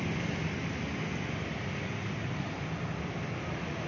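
Toyota Kijang engine running steadily through a newly fitted 4-3-1 racing header exhaust, a loud even drone with a deep rumble.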